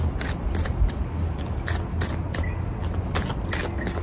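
Tarot cards being shuffled and handled: an irregular run of crisp card snaps and flicks.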